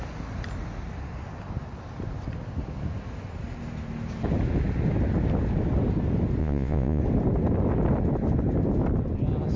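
Wind buffeting the microphone of a phone carried on a moving bicycle, a low rushing rumble with traffic noise underneath; it jumps sharply louder about halfway through and stays loud.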